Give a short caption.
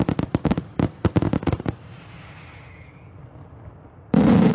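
Daytime fireworks display: a couple of single bangs.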